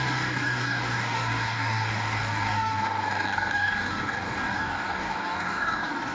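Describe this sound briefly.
Quad bike engine running under way. Its pitch falls slowly and steadily as the quad slows.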